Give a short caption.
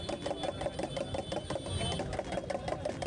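Eggs being beaten with a metal spoon in a steel tumbler: the spoon clatters against the steel in a rapid, even rhythm with a ringing metallic tone.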